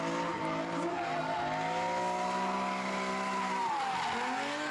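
BMW E30 drift car's engine held at high revs while the rear tyres spin and squeal in a sideways slide. The revs dip briefly about four seconds in, then climb again.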